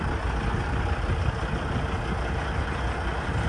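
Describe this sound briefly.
Diesel engine of a 2005 Kenworth tri-axle log truck idling steadily.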